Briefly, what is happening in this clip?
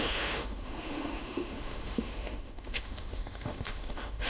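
Close-miked eating: a person biting into and chewing a large soft cream-filled pastry, with wet mouth sounds and soft crunches.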